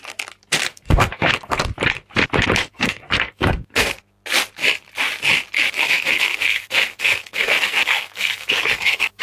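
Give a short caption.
A cardboard box being opened and bagged building bricks handled inside it. Sharp clicks and knocks come first.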